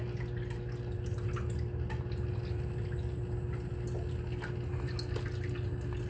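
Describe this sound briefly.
Reef aquarium's water circulation running: a steady low pump hum under small drips and trickles of water.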